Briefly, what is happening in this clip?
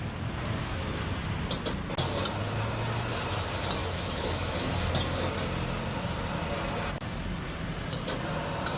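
Gas wok burner running steadily under a wok while a metal ladle scrapes and clanks against the pan as rice is stir-fried.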